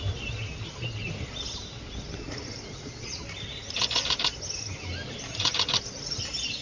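Forest ambience with birds chirping and insects. Two short bursts of three or four rapid clicks come about three and a half and five and a half seconds in.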